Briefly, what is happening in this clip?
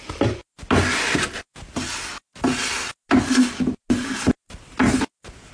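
Books being set down and stacked on a shelf.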